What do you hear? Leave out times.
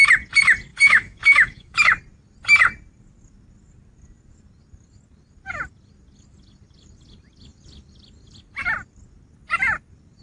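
Grey francolin calling.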